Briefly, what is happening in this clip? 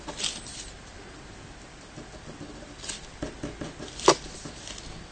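Ink pen scratching across paper in short, separate strokes.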